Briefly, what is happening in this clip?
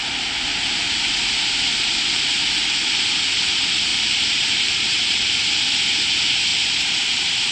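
Steady rush of river water flowing over a shallow gravel riffle, the river running higher than normal.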